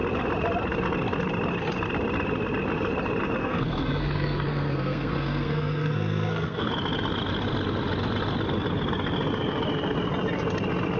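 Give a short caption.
Fishing trawler's engine running steadily under way, with the rush of water and wind over the deck.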